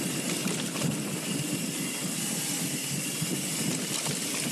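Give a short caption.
Mountain bike rolling down a dirt trail: a steady rushing noise of tyres and air with a few sharp knocks and rattles.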